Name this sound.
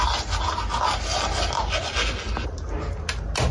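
toothbrush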